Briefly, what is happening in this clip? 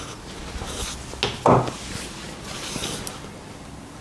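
Barber's handling sounds during a straight-razor shave: faint scraping and rustling, broken by a few sharp knocks.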